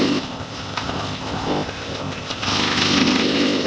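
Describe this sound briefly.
KTM enduro dirt bike engine running at low trail speed, its pitch rising and falling with the throttle, over a steady rush of wind and rattle from the rough dirt track, with a few sharp knocks.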